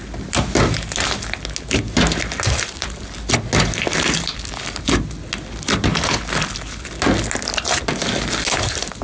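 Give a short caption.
Glossy slime with foam beads being pressed, kneaded and stretched by hand, giving an irregular run of sharp wet clicks and pops as trapped air escapes.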